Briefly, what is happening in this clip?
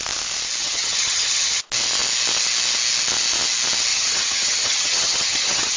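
Replica Kinraide pancake Tesla coil firing: a loud, dense crackling hiss of high-voltage sparks from its spark gap and the arc between its discharge terminals.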